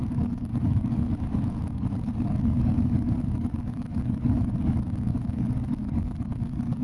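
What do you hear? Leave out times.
Long-distance coach running at highway speed, heard from inside the cabin: a steady low rumble of engine and road noise.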